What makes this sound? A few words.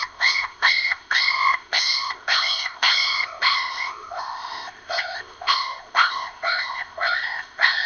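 puppy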